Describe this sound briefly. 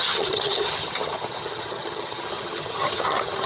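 Packing peanuts rustling and squeaking as hands push them around a plastic deli cup inside a foam-lined shipping box.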